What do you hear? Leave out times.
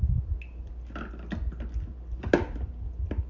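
A cat pawing at the water in a Catit Flower pet drinking fountain: scattered small splashes and drips at irregular intervals, over a low steady hum.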